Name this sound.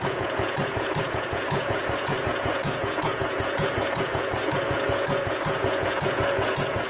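stationary engine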